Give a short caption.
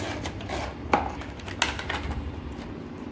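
A small cardboard box of wireless earbuds being opened and its insert handled: irregular light clicks and taps with soft rustling between them.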